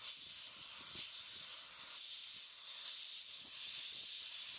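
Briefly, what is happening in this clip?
Steam hissing loudly and steadily from a 15-inch gauge Romney, Hythe & Dymchurch Railway steam locomotive as it approaches slowly, steam venting low around its front end.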